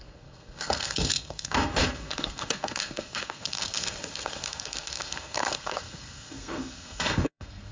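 Aluminium beer can being crushed under a car tyre: a long run of sharp cracks and crunching metal, loudest about a second and two seconds in. It stops abruptly near the end.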